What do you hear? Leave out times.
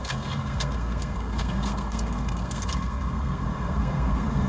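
Hamster scrabbling through shredded paper bedding and onto an upturned clay pot.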